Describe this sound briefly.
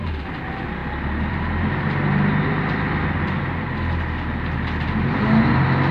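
Scania N113DRB double-decker bus's 11-litre straight-six diesel engine running as the bus drives along, heard from the upper deck.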